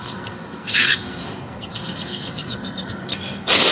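Birds chirping at dusk, with a quick trill of short high notes about two seconds in. Near the end, a brief loud rush of noise covers everything.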